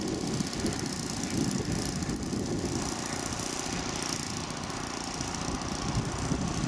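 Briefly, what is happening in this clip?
A large radio-controlled Spitfire model's engine and propeller during a pass.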